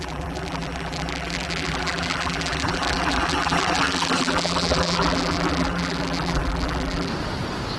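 A vehicle passing by: a rushing noise swells to its loudest about halfway through, with two light knocks a fraction of a second apart at the peak, then fades away.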